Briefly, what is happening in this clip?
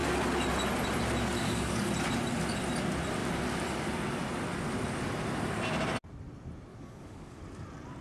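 Heavy diesel trucks driving past close by, their engines loud and low with the hum of road traffic.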